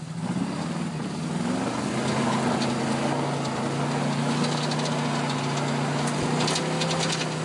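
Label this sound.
car engine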